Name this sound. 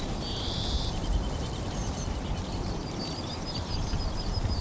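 bird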